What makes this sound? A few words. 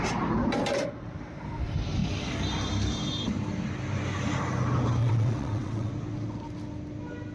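pot lid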